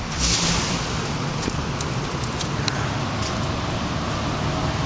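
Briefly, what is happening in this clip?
Outdoor street noise.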